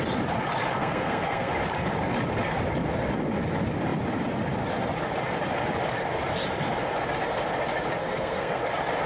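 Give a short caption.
LNER K4 No. 61994 The Great Marquess, a three-cylinder steam locomotive, working a goods train of vans past. It runs steadily, with the running noise of the train's wheels on the rails.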